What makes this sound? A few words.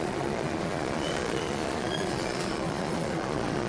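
train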